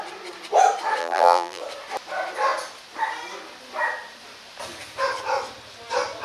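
Rottweiler barking over and over in short calls, some close together and some a second or so apart.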